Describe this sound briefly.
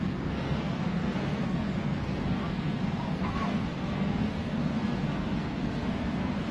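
Steady rush of churning wake water behind a moving harbour ferry, with wind buffeting the microphone and a low, even rumble underneath.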